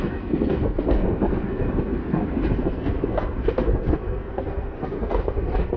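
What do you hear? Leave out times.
A moving passenger train heard from a carriage window: a steady rumble of wheels on rails, with frequent sharp clicks from the wheels running over rail joints.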